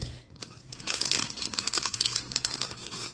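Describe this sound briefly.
Shiny plastic blind-bag wrapper being crinkled and torn open by hand: a few sharp crackles.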